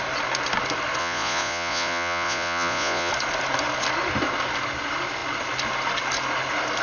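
Scissors snipping through white chart paper while it is handled and turned, with paper rustling: many small irregular clicks and crackles.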